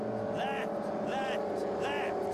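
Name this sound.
hovercraft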